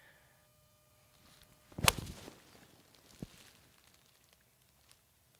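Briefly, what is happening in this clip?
TaylorMade P7MC iron striking a golf ball off the fairway.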